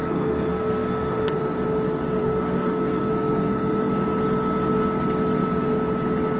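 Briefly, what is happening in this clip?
Heavy diesel lifting machinery running steadily during a crane lift: an even mechanical hum with two steady held tones, one mid-pitched and one higher.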